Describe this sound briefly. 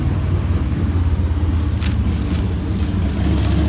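Street traffic under a steady low rumble; a motor vehicle passes.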